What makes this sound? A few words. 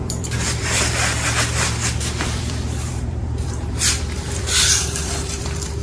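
room tone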